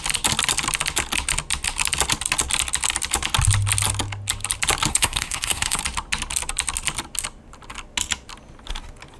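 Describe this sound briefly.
Fast typing in bursts on a CoolerMaster Quickfire TK mechanical keyboard with clicky Cherry MX Green switches.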